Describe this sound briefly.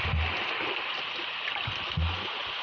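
Underwater sound picked up by a camera below the surface.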